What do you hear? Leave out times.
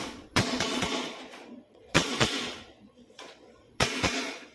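Argon (TIG) welding arc on 3 mm aluminium sheet, buzzing steadily in three long stretches with short pauses between.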